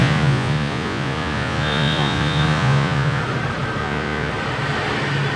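Steady low background rumble with a hiss above it, with no distinct sound events.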